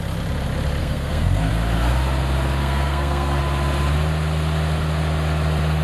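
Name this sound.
skid steer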